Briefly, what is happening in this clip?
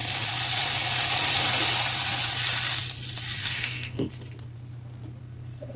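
Kitchen knife cutting down through a chocolate-shelled dessert with a crisp kadayıf base.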